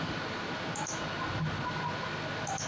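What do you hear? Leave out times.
Several faint, scattered computer mouse clicks over a low steady hiss.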